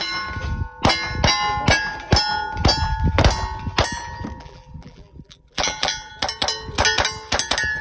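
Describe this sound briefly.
Cowboy action shooting.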